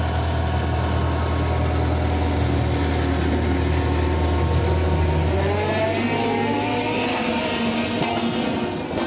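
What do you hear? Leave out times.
Diesel engines of road-paving machinery, a Caterpillar vibratory road roller among them, running steadily.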